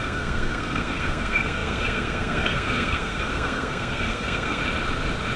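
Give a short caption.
Riding noise of a bicycle rolling along a paved bike lane: wind rumble on a helmet-mounted microphone and tyre noise, with a steady high whine over it.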